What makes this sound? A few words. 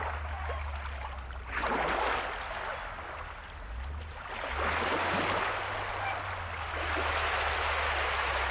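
waves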